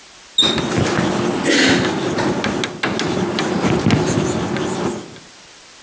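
Chalk writing on a blackboard: faint scratching broken by many short taps and ticks as the letters are formed. It starts with a sharp tick just under half a second in and stops about a second before the end.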